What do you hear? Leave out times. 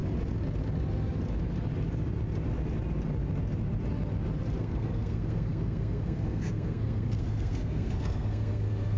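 Car driving on studded winter tyres, with a steady drone of engine and tyre noise that holds an even level throughout.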